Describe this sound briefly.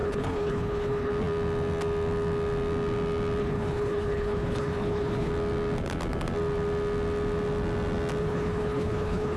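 Yamaha MX King single-cylinder four-stroke engine, bored up to about 170 cc, running hard at high revs at highway speed.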